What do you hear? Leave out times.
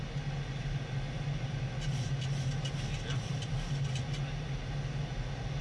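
Steady cockpit noise of a Boeing 737 in flight on approach: airflow and engine noise with a strong low drone.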